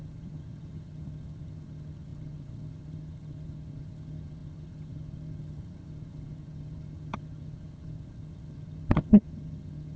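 Steady electrical mains hum with a buzzy stack of overtones over faint hiss, broken by a few sharp clicks: a small one, a loud pair about eight and a half seconds in, and another near the end.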